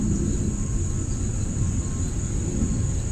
Paulding Ave, Northvale, NJ, USA - Neighborhood Ambience
This is a recording of the general ambience surrounding the neighborhood, as captured from a house on Paulding Avenue. Insects are heard throughout the recording, along with the occasional car, planes passing overhead, and the droning of a leaf blower in the background.
[Tascam Dr-100mkiii w/ Primo EM-272 omni mics]
Bergen County, New Jersey, United States, 24 August